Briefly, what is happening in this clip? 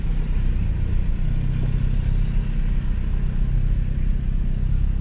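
Car engine and tyre noise heard from inside the cabin, a steady low rumble as the car drives slowly.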